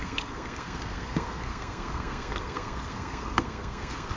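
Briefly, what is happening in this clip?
Fast river water rushing steadily, with scattered sharp clicks over it.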